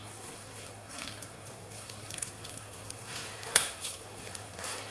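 A hand kneading and squeezing thick, wet lentil-paste batter with chopped onion in a stainless steel bowl: faint soft squelches, with one sharp click about two-thirds of the way in. A steady low hum runs underneath.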